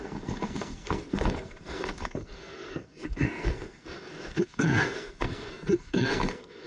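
A man breathing hard in irregular heavy breaths and pants, out of breath from a long uphill ride, with two louder gasping breaths about four and a half and five and a half seconds in.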